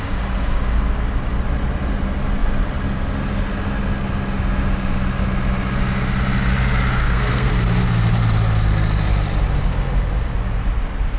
cologne, holzmarkt, rheinuferstr, im verkehr
soundmap: köln/ nrw
verkehrsgeräusche im fahrzeug, im dichten nachmittags verkehr auf der rheinuferstr, parallel fahrt zu baustelle rheinauhafen
project: social ambiences/ listen to the people - in & outdoor nearfield
8 June 2008, 11:53